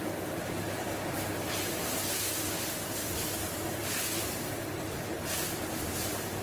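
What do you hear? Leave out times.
Fan running with a steady hum over the sizzle of spice paste frying in a pan.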